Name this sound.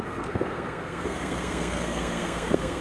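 firecracker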